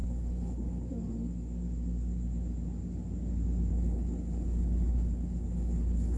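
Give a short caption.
Steady low hum with a faint, thin high whine above it: room tone with no distinct event.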